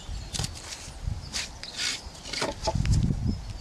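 A few sharp wooden clicks and knocks with low shuffling as the rustic wooden shave horse is handled and gripped by its loose legs, busier near the end.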